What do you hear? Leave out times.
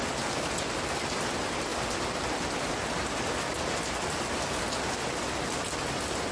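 Steady rain falling on garden plants and stone paving, a constant hiss dotted with many sharp individual drop ticks.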